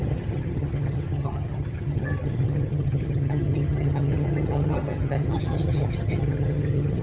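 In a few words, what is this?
truck engine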